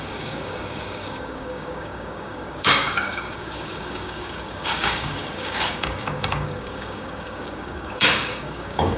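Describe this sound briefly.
Stainless steel pan and utensils clinking.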